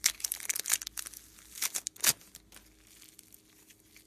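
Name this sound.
slime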